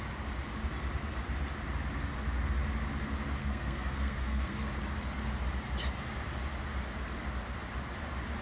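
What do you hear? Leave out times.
Steady low rumble of road traffic, with a few faint clicks and taps scattered through it.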